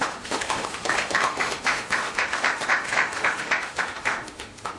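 Audience applauding: a quick patter of many hand claps that thins out and stops shortly before the end.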